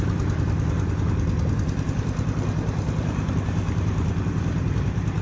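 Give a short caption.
Steady low drone of an engine running, with a fast, even pulse.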